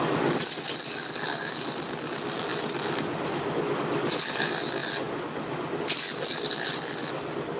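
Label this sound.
MIG welder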